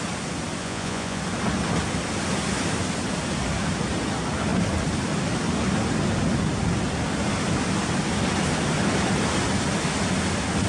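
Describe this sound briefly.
Sea surf and wind, a steady rushing wash with small swells in loudness.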